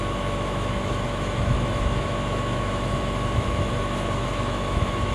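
Steady room hum of background machine noise with a faint constant whine, no speech.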